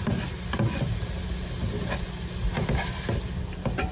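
Plastic slotted spatula stirring scrambled eggs in a nonstick skillet, making a few short, irregular scrapes and taps against the pan.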